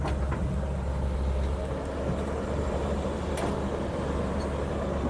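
Cat 312B hydraulic excavator's diesel engine running steadily under load as it lifts a bucket of soil and swings it over to a dump truck. A single sharp clank comes about two-thirds of the way through.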